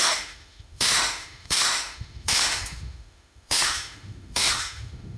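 Seven gunshots from a Smith & Wesson 929 9mm double-action revolver, fired at an even pace of about one shot every three-quarters of a second, with a longer pause after the fourth. Each crack trails off in a short echo.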